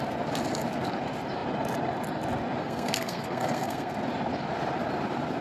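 Dried red chillies crumbled by hand over a steel plate, giving a few faint crackles, over a steady low rumbling background noise.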